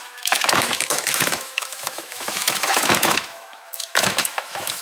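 Shoes being rummaged through in a plastic storage tub: sneakers and sandals rustling and knocking against each other and the tub in several short bouts of clatter.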